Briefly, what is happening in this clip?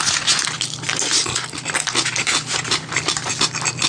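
Close-up eating sounds of Shin Ramyun cup noodles.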